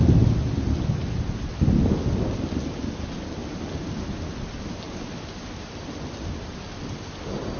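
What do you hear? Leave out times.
Thunder rumbling in long low rolls over steady rain.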